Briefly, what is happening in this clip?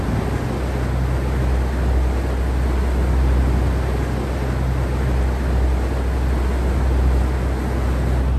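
Passenger ferry's engines running at a steady low drone while under way, with a constant rush of wind and water over the open deck.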